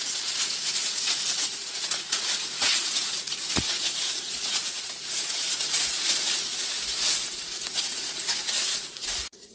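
Dry, dead peace lily leaves crackling and crumpling as they are pulled off the plant by hand: a continuous rustle of small crackles, with one sharp click about three and a half seconds in. It stops suddenly near the end.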